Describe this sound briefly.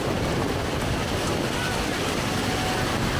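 Heavy rain pouring down in a dense, steady hiss.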